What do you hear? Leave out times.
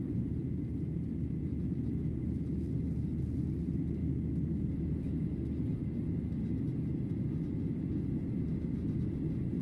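Cabin noise of a Boeing 737-800 in the climb, heard from a window seat: its CFM56-7B engines and the airflow make a steady low rumble, with a faint high whine above it.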